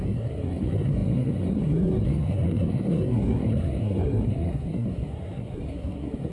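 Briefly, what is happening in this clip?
Nissan Navara D22 4x4 driving slowly along a dirt bush track, heard from an externally mounted camera.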